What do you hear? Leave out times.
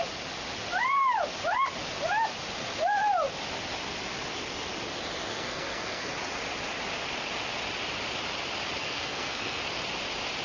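Steady rush of a mountain stream flowing over rocks.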